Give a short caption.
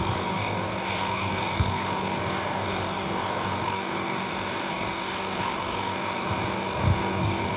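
A steady hum made of several held tones.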